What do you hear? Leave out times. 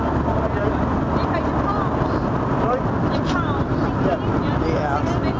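Steady roar of an airliner cabin in flight: engine and airflow noise.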